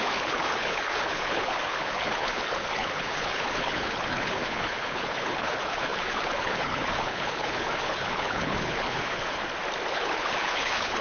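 Steady rushing of a swift river's current, an even wash of flowing water.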